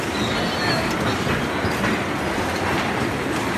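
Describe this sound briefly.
Bumper cars running: a loud, steady rumble of the cars' wheels and electric drive rolling over the metal floor, with a few faint high squeaks.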